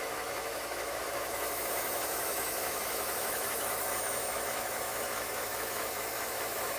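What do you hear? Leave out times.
Electric shop power tool running steadily with a motor hum.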